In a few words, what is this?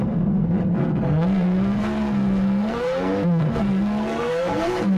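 race car engine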